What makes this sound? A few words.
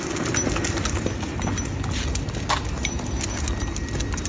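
dog footsteps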